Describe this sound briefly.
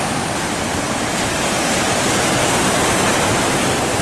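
Surf breaking on a rocky shore.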